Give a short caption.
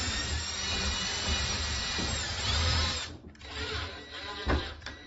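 Ridgid cordless drill driving a screw into the particleboard cabinet floor, sinking its head just below the surface. After a few faint handling clicks.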